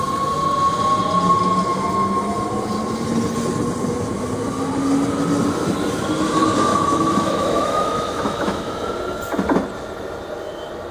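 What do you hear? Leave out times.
Sprinter Light Train electric multiple unit accelerating away, its traction motors whining in several tones that rise in pitch, over the rumble of the wheels on the rails.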